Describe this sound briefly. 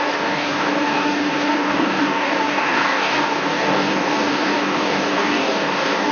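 A TTC-1200 tape casting machine's drive running steadily while it casts a ceramic film: a continuous mechanical drone with a steady hum and a higher whine, whose tone shifts slightly a few times.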